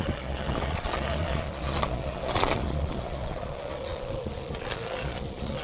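Mountain bike ridden along a dirt trail: wind buffeting the camera microphone over the rolling noise of the tyres on dirt, with a steady hum and a sharp knock or rattle about two seconds in.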